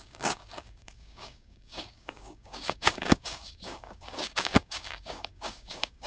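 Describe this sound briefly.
Cotton swabs rubbing and scraping inside both ears of a binaural microphone at once.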